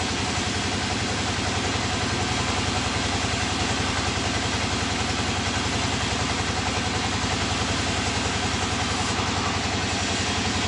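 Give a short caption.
Band sawmill running steadily and resawing a wooden board into thinner planks: a constant low machine hum under the hiss of the blade cutting through the wood, with small shifts in the hiss as the board is fed.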